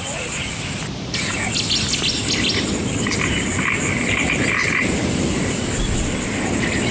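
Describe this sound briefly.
Frogs croaking.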